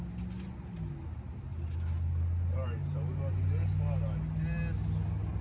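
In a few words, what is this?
car engine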